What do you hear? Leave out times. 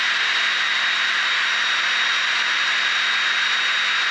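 Bushcat light sport aircraft's engine and propeller at climb power, a steady drone with hiss.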